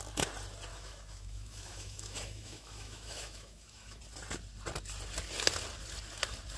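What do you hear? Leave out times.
Leafy green vegetables being picked by hand: the leaves rustle and crackle, and the stalks give sharp snaps as they are broken off.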